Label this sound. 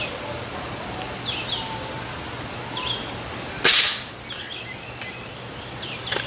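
air rifle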